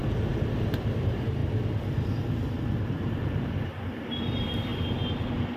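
Goods lorry driving along a highway, heard from inside its cab: a loud, steady rumble of engine and road noise.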